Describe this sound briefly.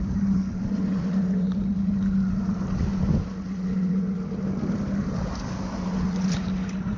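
Outboard motor running steadily at trolling speed, a constant low drone, with wind on the microphone and water washing past the stern.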